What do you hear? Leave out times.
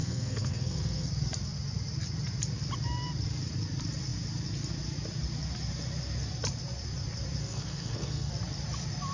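A steady high-pitched insect drone, typical of cicadas or crickets, over a steady low rumble.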